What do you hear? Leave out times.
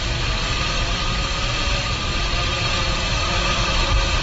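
Multi-rotor camera drone hovering, a whine of several steady pitches that waver slightly.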